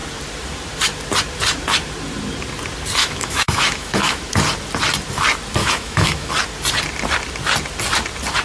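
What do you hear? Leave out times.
Tempura batter being stirred with wooden chopsticks in a bowl.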